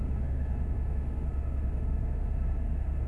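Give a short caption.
Helicopter in flight heard from inside the cabin.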